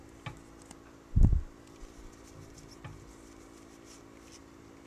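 A stack of 2012 Topps football trading cards being handled and flipped through by hand: faint card clicks and slides, with one loud low thump about one and a half seconds in.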